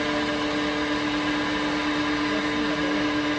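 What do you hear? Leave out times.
CNC wood lathe turning a wooden column: the spindle and cutter run with a steady whine over the hiss of the cut.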